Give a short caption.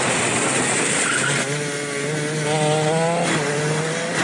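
A 125cc two-stroke shifter kart engine running hard, heard from on board the kart. It climbs in pitch and drops back again and again as the kart accelerates, shifts and slows through the course.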